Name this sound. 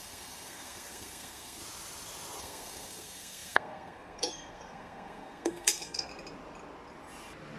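spoon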